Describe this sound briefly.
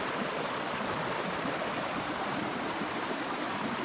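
Mountain stream water rushing steadily, a constant even hiss of flowing water.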